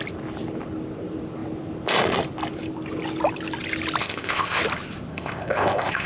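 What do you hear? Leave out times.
Digging a hole in wet ground at the edge of shallow water to collect water.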